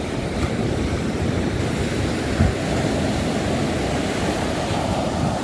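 Sea surf breaking and washing up a sandy beach in a steady rush of waves.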